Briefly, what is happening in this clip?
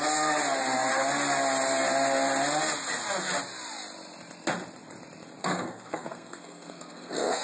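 Stihl chainsaw running and cutting into a wooden dresser, its engine pitch sagging and recovering again and again as the chain bites.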